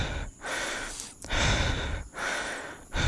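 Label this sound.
breathing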